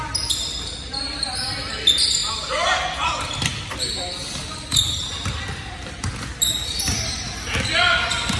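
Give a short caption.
A basketball bouncing on a hardwood gym floor during a game, with indistinct shouts and chatter from players and spectators echoing in the large hall.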